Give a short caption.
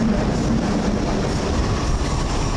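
Trains passing close at speed with loud rumble and wheel noise.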